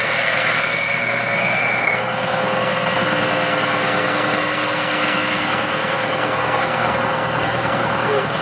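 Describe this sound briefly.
Ford F-550 truck engine running steadily while the chip dump body is raised on its hydraulic hoist, with a steady high whine over the engine.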